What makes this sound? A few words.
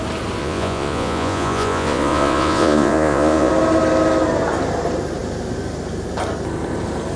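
diesel engine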